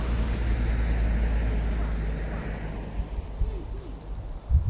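Crickets chirping in short trilled bursts with gaps between, over a low rumble that fades after about three seconds. A few low thumps come near the end.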